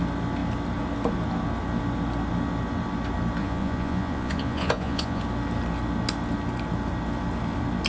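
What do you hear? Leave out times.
Crisp flatbread crust being torn and chewed close to the microphone.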